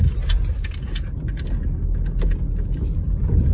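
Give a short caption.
Car driving slowly over a rough dirt road, heard from inside the cabin: a steady low rumble of tyres and engine, with scattered light clicks and rattles.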